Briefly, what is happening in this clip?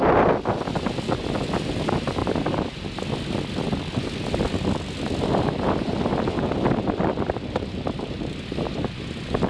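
Wind buffeting the microphone in gusts on a moving motorboat, over the boat's engine running.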